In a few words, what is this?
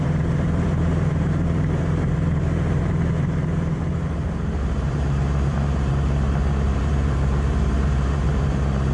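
aircraft engine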